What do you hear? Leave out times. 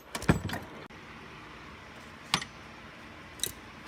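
Hammer blows on a flat-blade tool driving the cut-through old bushing sleeve out of a cast control arm held in a bench vise.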